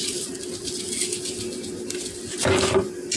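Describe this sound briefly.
Handling noise from a plastic seasoning jar and its lid over a steady low hum.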